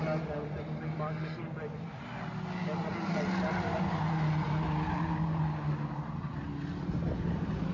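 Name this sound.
race cars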